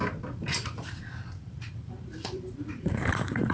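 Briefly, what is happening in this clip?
A screwdriver working on a wall outlet's mounting screws and metal strap while the outlet is handled in its electrical box: short metal and plastic clicks, scrapes and taps in several clusters, over a steady low hum.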